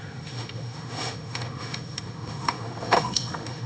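Stampin' Up! Big Boss die-cutting machine running a sandwich of plastic cutting plates through its rollers. It is faint, with a few light clicks and knocks, more of them in the second half.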